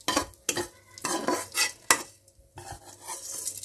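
A spatula scraping and knocking against a nonstick frying pan as stir-fried rice is tipped out into a rice cooker's inner pot: a run of irregular scrapes and clacks with a short pause a little past the middle.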